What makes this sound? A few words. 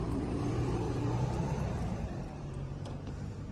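traffic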